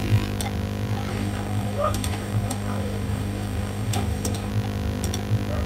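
Scattered faint clicks of a computer mouse, about a dozen spread irregularly, some in quick pairs, over a steady low electrical hum.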